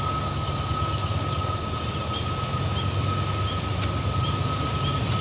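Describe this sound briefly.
Low, steady engine rumble.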